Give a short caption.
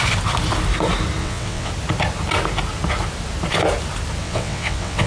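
Paper and cardboard packaging of an iPhone 13 box handled close to the microphone.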